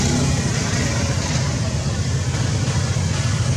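A steady low rumble, with no monkey calls or other distinct sounds standing out.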